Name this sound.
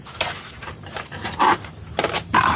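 grill handling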